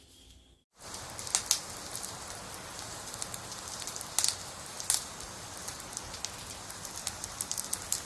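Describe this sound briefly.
Wood fire crackling.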